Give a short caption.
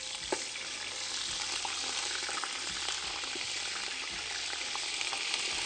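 Pieces of raw meat sizzling and frying in hot oil in a large steel pot as they are added, browning in the oil left from frying onions.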